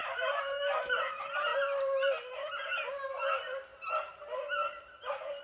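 A pack of beagles baying as they run a rabbit, several hound voices overlapping in a continuous chorus with short lulls.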